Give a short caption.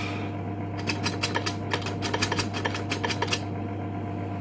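Keystrokes on an IBM Displaywriter's beam-spring keyboard: sharp clicks, single and in quick runs.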